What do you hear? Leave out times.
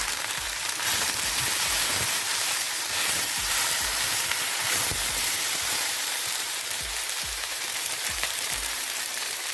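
Okra, onion and green chillies frying in oil in a pan.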